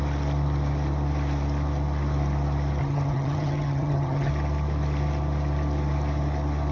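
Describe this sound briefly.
Johnson outboard motor running under way, pushing a Zodiac inflatable, on a freshly cleaned carburetor.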